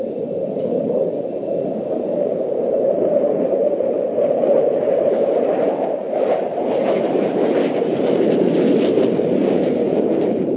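Jet engine of a JF-17 Thunder Block II fighter, its single Klimov RD-93 turbofan, rumbling in flight and growing louder. A ragged crackle comes in from about halfway and stops just before the end.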